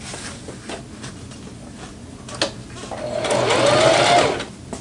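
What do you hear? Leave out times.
Singer Heavy Duty HD6360M sewing machine sewing a straight stitch through heavy 1000 denier Cordura.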